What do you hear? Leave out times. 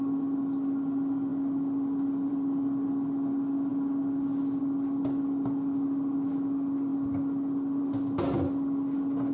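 Steady hum of a running kitchen appliance.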